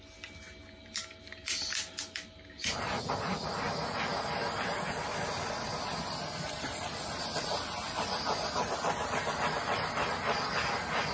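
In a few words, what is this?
hairdryer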